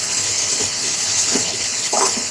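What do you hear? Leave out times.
Cauliflower and pea filling sizzling steadily in oil in a non-stick frying pan while a spatula stirs it.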